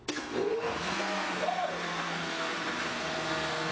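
Countertop blender switched on suddenly just after the start and running steadily at speed, blending a thick shake of ice cream, milk and frozen strawberries.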